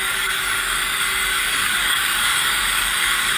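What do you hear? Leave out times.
2002 Yamaha SX Viper 700 snowmobile's two-stroke triple running down a trail.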